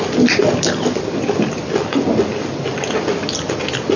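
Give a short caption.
A person biting into a nugget and chewing it.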